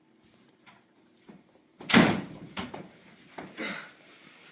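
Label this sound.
slam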